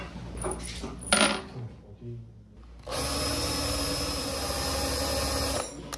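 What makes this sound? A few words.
power drill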